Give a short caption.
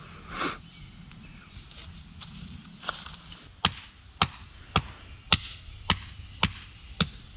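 Hammer striking the top of a wooden stake, driving it into soft dirt.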